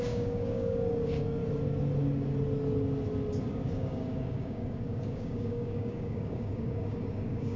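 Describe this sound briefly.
Inside a Berlin S-Bahn class 484 electric multiple unit under way: a steady rumble of wheels on rail with the hum of the electric traction drive.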